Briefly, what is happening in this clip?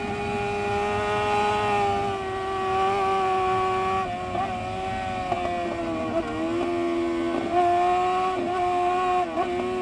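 Onboard sound of a Honda HRC superbike's inline-four engine at racing speed, with a steady rush of wind noise.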